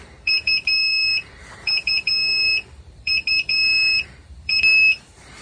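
Inkbird ITC-308 WiFi temperature controller's alarm buzzer beeping in a repeating pattern: a few quick short beeps, then a longer beep, each group about every second and a half. It is the high-temperature alarm, sounding because the probe reading is out of the set range.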